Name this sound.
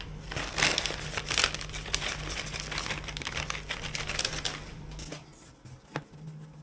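plastic packaging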